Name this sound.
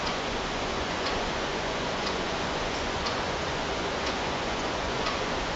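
clock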